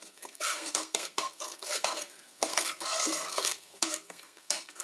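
Spoon stirring cocoa powder into melted butter in a stainless steel saucepan, scraping against the pan in repeated uneven strokes.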